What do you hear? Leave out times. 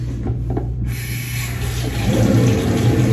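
A bathroom sink tap turned on and running steadily, with water flowing over a face razor to wet it.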